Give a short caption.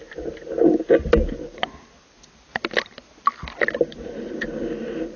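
Underwater sound of a hookah diver breathing on a surface-supplied air hose.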